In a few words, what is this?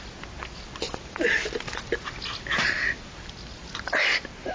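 dog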